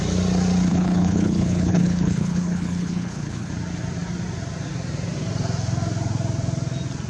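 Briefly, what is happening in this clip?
A motor vehicle's engine running with a steady low hum.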